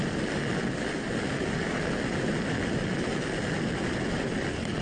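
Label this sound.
motor scooter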